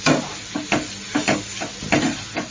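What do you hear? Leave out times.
Flat spatula stirring and scraping grated sweet potato frying in ghee in a non-stick kadhai.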